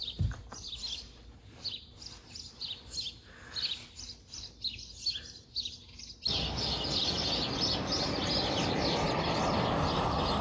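Small birds chirping repeatedly, short high calls in quick succession, with a single low thump about half a second in. About six and a half seconds in, a loud steady rushing noise joins the chirping and cuts off abruptly near the end.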